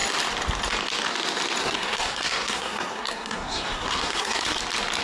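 Small metal assembly screws clicking and rattling against each other as they are picked through and counted out by hand: a run of light, irregular clicks.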